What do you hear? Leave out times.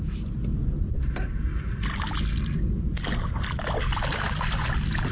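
Water splashing and trickling at the side of a small fishing boat, over a steady low rumble.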